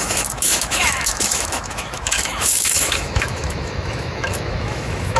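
Sharp clicks and knocks of beachcasting rods being handled and their sections fitted together, the loudest about half a second in and another cluster around two and a half seconds in, over a steady low rumble.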